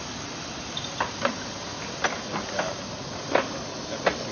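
Steady hiss of steam from a 7.5-inch gauge live steam locomotive, with sharp, irregular knocks and clanks, about six of them from about a second in, as the loaded transfer table is shifted along its rails.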